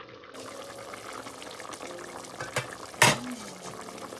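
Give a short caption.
Pork sinigang soup bubbling at a full boil in a stainless steel pot, back on the boil after being covered.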